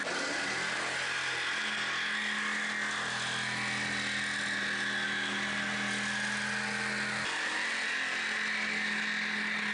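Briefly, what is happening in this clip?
Electric jigsaw running steadily, its blade cutting through the fiberglass lip of a car body.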